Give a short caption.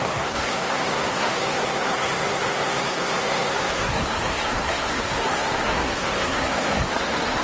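Spring meltwater stream running fast over rocks in small rapids: a steady, even rush of white water.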